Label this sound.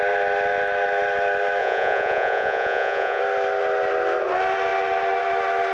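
steam whistle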